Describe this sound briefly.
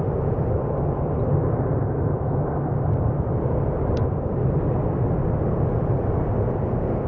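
Twin-engine jet airliner on its takeoff roll, engines at takeoff thrust: a loud, steady rush of jet noise that holds level throughout.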